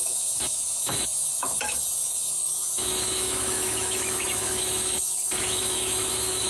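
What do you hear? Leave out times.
A metal spoon and fork clink and scrape against a glass baking dish as seasoned chicken strips are tossed.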